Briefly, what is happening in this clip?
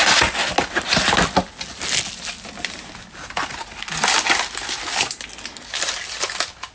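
Shiny plastic wrappers of Panini Mosaic basketball card packs being torn open and crinkled by hand.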